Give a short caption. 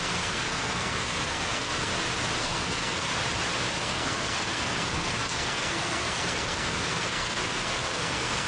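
Steady rain during a summer thunderstorm, falling as an even, unbroken hiss.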